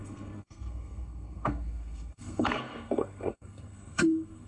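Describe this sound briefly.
A string of sharp knocks and clicks from bottles and glassware being handled.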